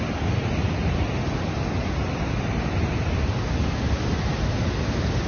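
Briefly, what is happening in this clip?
Wide, multi-tiered waterfall pouring over rock ledges into a pool: a steady, even rush of falling water.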